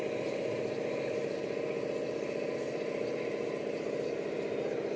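Water poured from a cup into an aluminium pressure cooker of ghee-coated rice on an induction cooktop, over a steady hum and sizzle from the hot cooker and cooktop.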